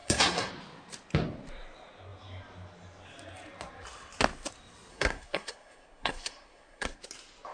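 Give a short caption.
Heavy thuds of a thrown shot landing on the indoor track.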